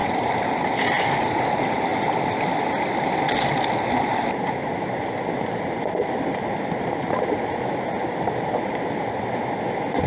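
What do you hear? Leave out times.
Steady rush of a river, with scattered sharp clicks and knocks of a rock hammer and stones as gravel is dug out of the bank.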